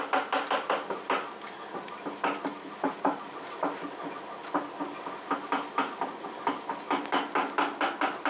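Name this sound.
cookware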